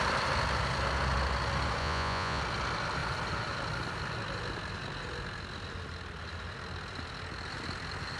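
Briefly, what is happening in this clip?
Scania R500 V8 diesel truck engine running at low revs as the tractor unit drives slowly.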